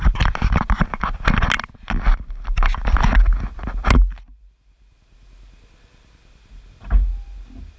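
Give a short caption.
Handling noise on a GoPro action camera.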